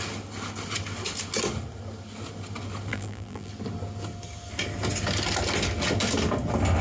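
Two ferrets scuffling at play: rapid clicks, scrabbles and rustles of claws and bodies on the plastic tunnel and floor mats, getting busier and louder about halfway through.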